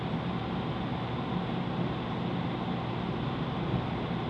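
Steady rushing background noise with a low hum underneath, even throughout, with no distinct knocks or clicks.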